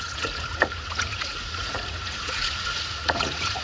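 Kayak paddling: paddle blades dipping and pulling through the water, with a few sharper splashes about a second in and again after three seconds, over a steady wash of water along the hull.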